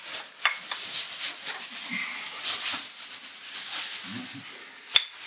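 Rustling and scraping of a person moving through a low, cramped mine passage, with two sharp clicks and a couple of short low grunts.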